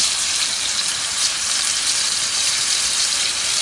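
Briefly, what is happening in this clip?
Beef steaks sizzling in a steel pan over a wood fire: a steady hiss with fine crackle.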